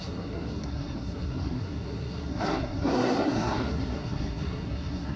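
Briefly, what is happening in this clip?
Running noise of a JR West 221 series electric train heard from inside its cab at speed: a steady rumble of wheels on rail.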